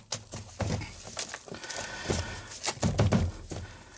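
Moist potting soil being scooped by hand into a small plastic pot, with rustling and scattered knocks and thunks from the pot being handled. The loudest knocks come about three seconds in.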